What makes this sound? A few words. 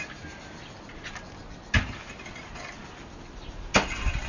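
tool knocks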